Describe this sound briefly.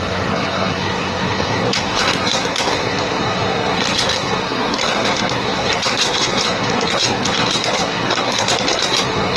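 Xin Lexin stickerless 3x3 speed cube being turned fast in a speedsolve: irregular runs of quick plastic clicks and clacks with short pauses between.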